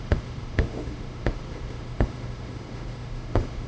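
Chalk tapping and scraping on a chalkboard as a line of handwriting is written: faint, irregular clicks, about eight of them, a fraction of a second to a second apart.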